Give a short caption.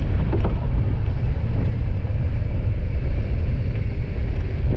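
Wind buffeting the microphone of a bike-mounted camera as a mountain bike rolls fast over a concrete path, a steady loud rush with its tyres humming underneath.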